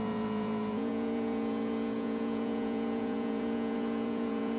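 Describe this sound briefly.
Ferrari 308 GTS V8 engine running hard on a hub dyno, held at one steady high speed at a time, in the 6000–6800 rpm range.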